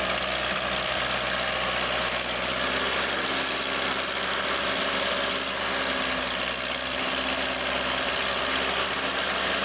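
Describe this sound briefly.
John Deere 3020's four-cylinder gas engine idling steadily.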